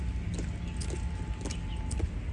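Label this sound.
footsteps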